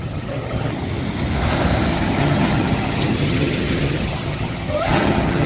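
Rough sea surf breaking on the shore: the rush of a wave builds over a couple of seconds and fades, then another wave breaks near the end. Wind is buffeting the microphone.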